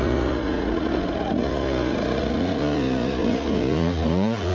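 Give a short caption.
Dirt bike engine under riding load, revving up and dropping back again and again as the throttle is worked and gears change.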